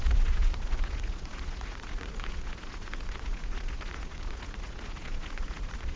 path of seasons, Piramida, Maribor - dry leaves, umbrella, soft rain, wind
Maribor, Slovenia